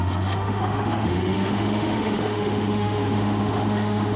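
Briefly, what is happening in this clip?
Caterpillar D6R XL bulldozer's diesel engine working under load.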